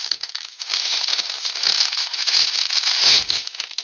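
Plastic toy packaging crinkling and crackling as it is handled and opened by hand.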